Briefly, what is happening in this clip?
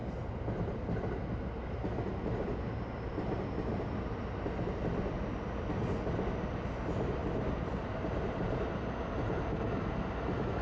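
N700 series Shinkansen train arriving at a station.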